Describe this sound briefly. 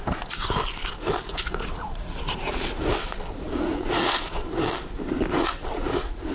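Crushed ice being chewed and crunched close to a lapel microphone: a dense, continuous run of crisp crunches and crackles.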